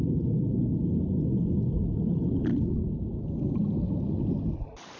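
Dense bubbling of carbon dioxide gas pouring off blocks of dry ice in a swimming pool, heard underwater through a waterproof camera housing as a deep, muffled rumble. It cuts off abruptly shortly before the end.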